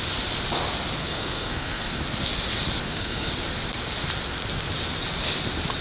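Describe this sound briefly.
Sausages sizzling on a wire grill grate over a wood campfire: a steady high hiss, broken by four sharp pops.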